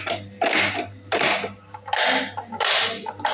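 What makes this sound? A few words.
pop-up toy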